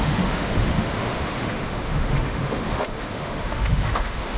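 Steady wind rushing over the microphone, with sea surf washing against the rocky shore beneath it.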